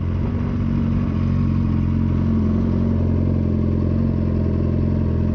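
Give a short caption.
Sport motorcycle engine heard from the bike itself: the revs drop.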